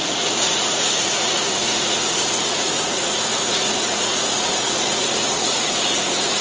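Texture hopper gun spraying ceiling texture: a steady air hiss, with a steady motor hum underneath.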